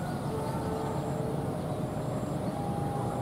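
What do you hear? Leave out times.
Distant diesel locomotives running as two trains approach, a steady low rumble, with a few faint short tones over it.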